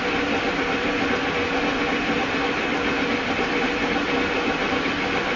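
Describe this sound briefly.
Metal lathe running steadily with its chuck spinning: a constant mechanical hum carrying several steady tones.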